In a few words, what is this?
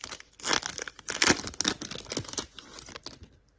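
card wrapper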